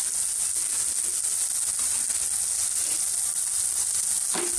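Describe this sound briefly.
Chopped tomato, capsicum, onion and peas sizzling steadily in oil in a kadhai.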